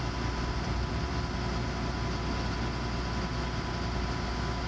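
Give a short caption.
Caterpillar C7 inline-six diesel engine of a Chevrolet C7500 bucket truck idling steadily.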